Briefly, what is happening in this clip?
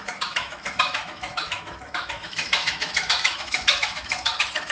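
Four-cylinder inline diesel injection pump for an Isuzu engine running on a test bench, giving a fast, dense ticking from its injection strokes.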